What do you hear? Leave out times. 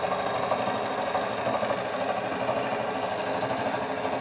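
Homemade permanent-magnet rotor motor-generator running, a steady mechanical whir and buzz from the spinning rotor and pulsed coils.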